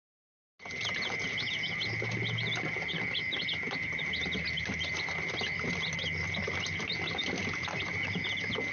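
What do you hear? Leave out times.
A brood of young chicks peeping nonstop, many short high peeps overlapping, over a steady high-pitched tone.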